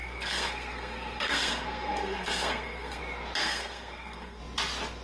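A spoon stirring dry breading mix and panko crumbs on a metal baking tray: faint scraping, with about five short scrapes and taps roughly a second apart.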